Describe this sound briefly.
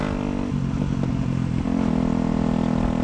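Yamaha YZF-R125's 125 cc single-cylinder four-stroke engine running at a steady pace on the move, with wind rumble on the microphone.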